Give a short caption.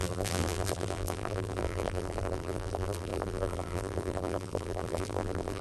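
Pot of sweet potatoes and maize boiling over a wood fire: steady bubbling with fine crackles.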